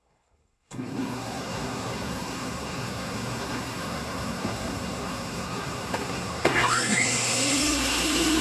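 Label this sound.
miter saw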